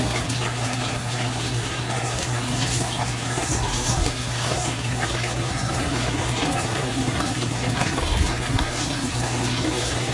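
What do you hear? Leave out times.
Water trickling and dripping over a steady low hum.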